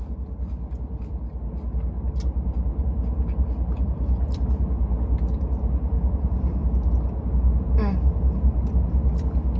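Chewing and small mouth clicks from someone eating a burrito, over the steady low hum inside a car. A brief rustle comes near the end.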